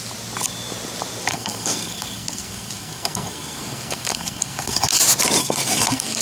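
Handling noise in a tree stand: scattered light clicks and taps, growing into a denser clatter and rustle from about four and a half seconds in as the camera is swung round. A faint short high peep recurs every second or two over a low steady hum.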